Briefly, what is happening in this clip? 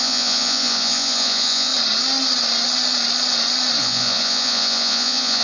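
Six-blade rechargeable portable blender running as it blends pepper paste with water.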